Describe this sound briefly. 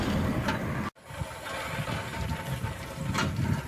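Bicycle riding over a brick-paved road: a steady low rumble.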